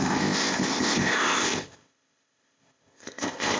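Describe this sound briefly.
Cardboard shipping box being opened by hand: packing tape ripped and cardboard rasping.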